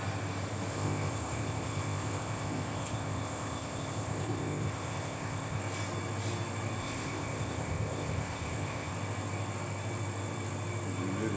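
Steady low hum and hiss of background machinery, with a few faint clicks as a blue-and-yellow macaw's beak works at a beer bottle cap.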